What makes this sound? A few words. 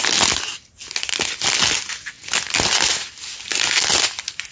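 plastic bag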